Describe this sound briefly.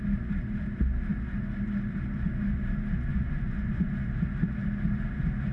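Washing machine drum turning with a load of clothes, heard from inside the drum: a steady low rumble.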